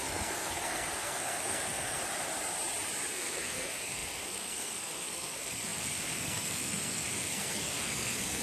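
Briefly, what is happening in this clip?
Steady rushing of Chōon-no-taki waterfall.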